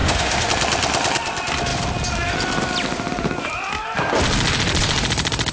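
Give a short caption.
Machine gun firing long bursts of rapid shots in quick succession.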